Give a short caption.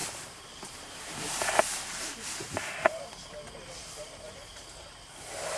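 Rustling and tearing of grass with a few sharp snaps as an African elephant plucks and eats grass close by. Low voices murmur faintly underneath.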